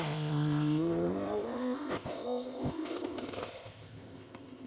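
Twin-turbo Lamborghini Huracán V10 launching hard and accelerating away. The engine note dips as it leaves, climbs steeply, breaks sharply for an upshift about two seconds in, then climbs again before fading quickly into the distance near the end.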